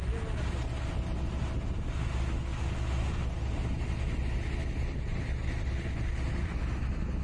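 Steady, loud diesel rumble of a concrete mixer truck and a truck-mounted concrete pump running together while concrete is pumped through the boom hose into the mixer's hopper.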